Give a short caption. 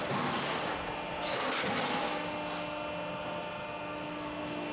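Barwell ECO Plus rubber preforming machine running with a steady hum, broken by short sharp noises at uneven intervals.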